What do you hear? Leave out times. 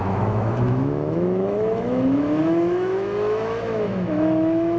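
Sports car engines revving hard and pulling away.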